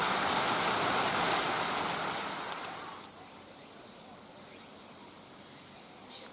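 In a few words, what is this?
insects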